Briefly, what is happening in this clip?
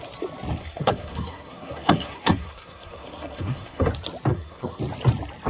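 Oars being rowed in a small rowboat.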